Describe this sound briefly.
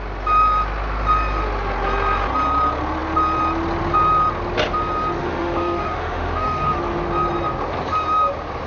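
A vehicle's reversing alarm beeping in an even, steady rhythm over the low running of a heavy diesel dump truck engine as the truck manoeuvres.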